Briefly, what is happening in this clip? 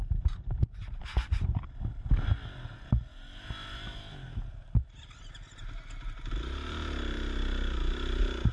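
Dirt bike engine running and revving while being ridden over rough, rocky ground.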